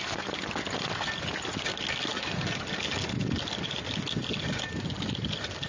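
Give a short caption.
Bicycle ridden over a rough dirt track: tyres crunching on grit and loose parts rattling.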